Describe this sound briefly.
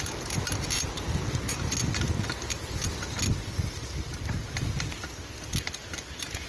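Mountain bike rolling over fresh snow: its chain and parts rattle with frequent sharp metallic clicks, over a steady low rumble of the ride.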